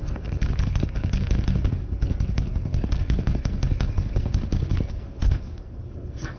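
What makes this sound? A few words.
fishing reel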